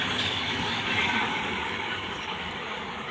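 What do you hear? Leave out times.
Express train of LHB passenger coaches passing at speed: a steady rush and rumble of wheels on rails with rail-joint clatter.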